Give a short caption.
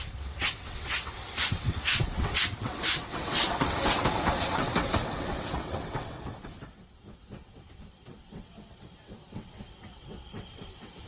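A Swanage Railway steam locomotive working past.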